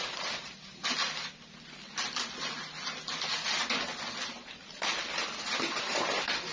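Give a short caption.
Plastic bag crinkling and dry krupuk crackers crackling and rattling as they are handled and packed, in irregular bursts with sharp clicks.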